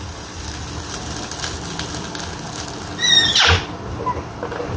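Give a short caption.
Electric dough press being worked by hand: a few knocks and clatters of its hinged metal lid and handle against the plate as dough balls are set down and pressed flat.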